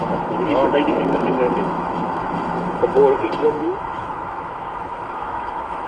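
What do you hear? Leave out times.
Film soundtrack played over room speakers.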